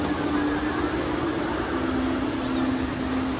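Steady, loud ambience of an indoor water park pool: a wash of water and crowd noise under a constant low mechanical hum.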